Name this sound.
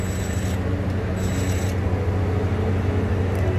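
impact driver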